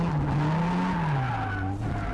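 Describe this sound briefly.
Toyota AE86 drifting, heard from inside the cabin: the engine revs climb and drop again and again as the throttle is worked, over tyres squealing.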